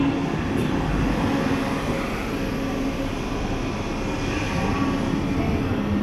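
Double-deck regional train passing along the platform under a station train shed: a steady rolling rumble with a faint humming tone.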